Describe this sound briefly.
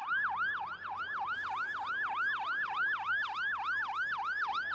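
Fire trucks' sirens.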